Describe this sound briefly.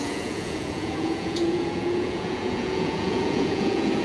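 ICF Medha three-phase EMU local train pulling away, its traction motors giving a whine that rises in pitch over the rumble of the wheels on the rails.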